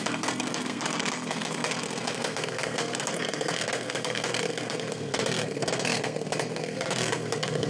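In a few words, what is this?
motorcycle engine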